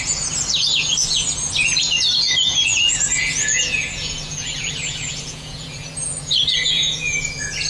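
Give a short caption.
Dense chorus of many small birds chirping and singing, overlapping throughout.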